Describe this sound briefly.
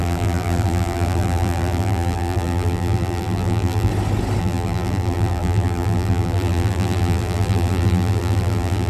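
Diesel tractor engine running steadily while driving, heard from the driver's seat close to its upright exhaust.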